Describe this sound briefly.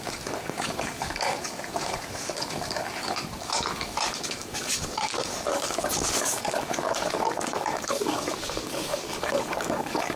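Newfoundland dogs gnawing a pink chew.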